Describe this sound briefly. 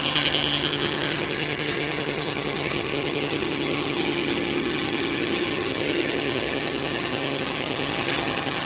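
A steady, low mechanical hum like a running engine, unchanging throughout, with a faint hiss above it.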